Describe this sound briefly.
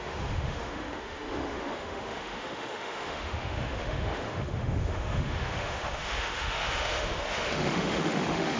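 Skis hissing and scraping over groomed snow during a downhill run, with wind buffeting the microphone.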